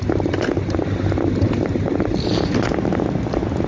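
Small wheels of a mobility aid rolling over paving slabs, rattling and clicking rapidly and unevenly over a low rumble.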